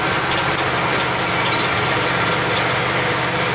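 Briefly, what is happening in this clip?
The engine of an old farm truck running steadily as it drives, heard from inside the cab.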